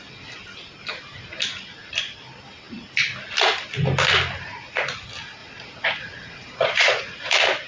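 Close-miked crunching of a crisp fried papad being bitten and chewed: sharp brittle cracks, loudest in a cluster about three and a half seconds in and again near the end, with lighter chewing crunches between.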